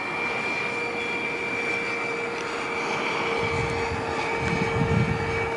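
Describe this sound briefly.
Electric ducted fan of a HET L39 composite RC jet, a HET 9305 fan unit on a Typhoon 700-68 motor, whining steadily in flight, faint and even in pitch.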